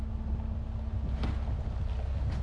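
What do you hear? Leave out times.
Jeep driving on a dirt trail: a steady low engine and road rumble with wind buffeting the microphone.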